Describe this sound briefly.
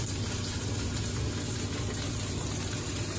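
Russet potato pieces frying in a pan, a steady sizzle with a few faint crackles.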